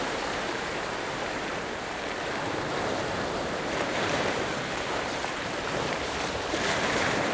Shimen, New Taipei City - The sound of the waves
桃園縣 (Taoyuan County), 中華民國